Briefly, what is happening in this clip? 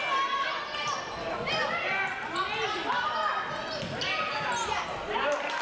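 A basketball dribbled and bouncing on a hardwood gym floor during play, with voices of players and spectators echoing through a large gym.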